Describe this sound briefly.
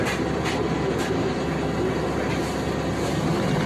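Interior of a LiAZ-5292.65 city bus: the engine runs steadily with a few light clicks.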